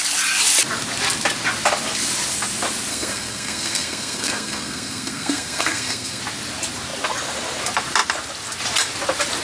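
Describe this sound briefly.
Water boiling in an aluminium pot, with a metal ladle clicking and scraping against the pot and tray as pieces of pork-stuffed bitter gourd are slid into the water with splashes.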